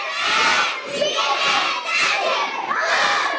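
A group of children chanting loudly in unison in a few short phrases, reciting together the Arabic letters and vowel marks of a Quran reading lesson.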